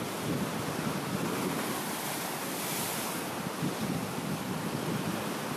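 Ocean surf washing on the shore, with wind buffeting the microphone; a wave washes in more loudly about two and a half seconds in.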